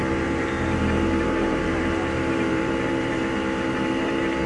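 Outboard motor running steadily at speed, pushing a small boat through the water.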